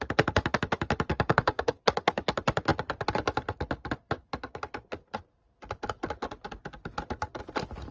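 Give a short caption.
Fingers crinkling and tapping the clear plastic blister packaging of a pencil-and-sharpener pack: a dense run of small crackles and clicks, broken by a few short pauses.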